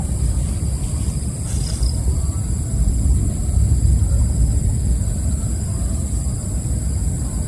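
Crickets chirring in a steady, continuous high-pitched chorus, over a steady low rumble.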